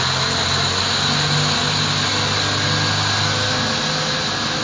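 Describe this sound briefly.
Komatsu HD785-7 haul truck's 12-cylinder diesel engine (SAA12V140E-3) running at idle.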